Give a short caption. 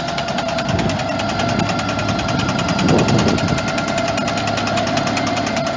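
Rigitrac SKH95 tractor engine running steadily under load with a steady high whine, driving a Mense RP 8L clearing shear on its boom as it cuts through shrubs.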